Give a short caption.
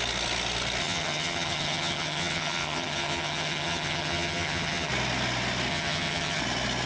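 Caterpillar D6D bulldozer's six-cylinder diesel engine running steadily as the dozer pushes wet clay, with a brief dip in the engine note late on.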